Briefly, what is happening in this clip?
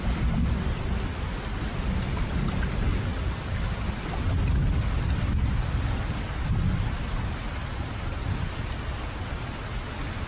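Steady heavy rain with low rolls of thunder.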